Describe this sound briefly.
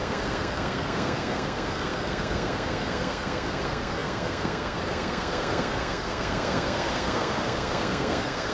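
Steady wind rush over the microphone of a wing-mounted camera on a Bixler 2 foam RC plane in flight.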